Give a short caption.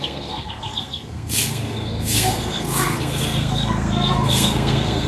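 A brood of ducklings peeping, quick short high peeps in overlapping runs.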